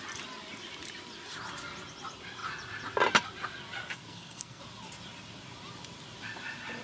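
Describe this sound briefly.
Pieces of shallot, garlic, lemongrass and lime leaf dropped into an empty aluminium pot, many knocks and clinks ringing off the metal.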